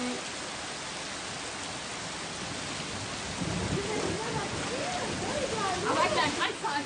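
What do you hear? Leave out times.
Heavy downpour: a steady hiss of rain falling.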